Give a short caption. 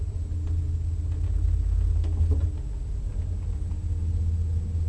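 Vintage Unilift elevator running: a steady low rumble with a hum from the drive, and a few light clicks.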